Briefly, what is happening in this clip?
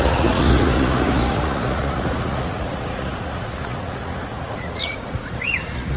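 A Toyota Land Cruiser Prado SUV passing and driving off up the road.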